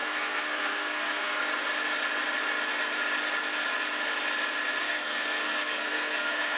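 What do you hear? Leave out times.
MEP Shark 652 SXI EVO bandsaw cutting through an H-beam with a Bahco 3853 Fabricator blade. The blade and machine run steadily under load, a continuous grinding noise with a held whine.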